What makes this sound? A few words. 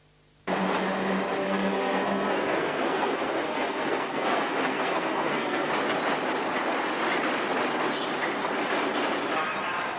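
train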